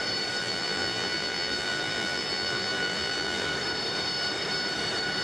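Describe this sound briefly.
AV-8B Harrier II's Rolls-Royce Pegasus turbofan running steadily on the ground: a loud rushing noise with a high, even whine of several steady tones.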